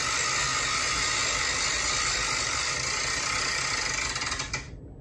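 BeanBoozled plastic spinner wheel spinning, its pointer ratcheting in a fast, even run of clicks that cuts off suddenly near the end as the wheel stops.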